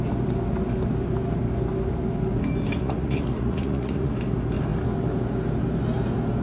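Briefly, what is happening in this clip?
Small electric crucible melting furnace running with a steady electrical hum.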